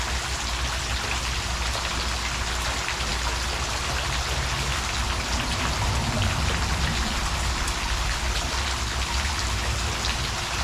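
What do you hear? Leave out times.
Heavy-nap paint roller on an extension pole rolling water-thinned paint onto a stucco wall: a steady wet crackle.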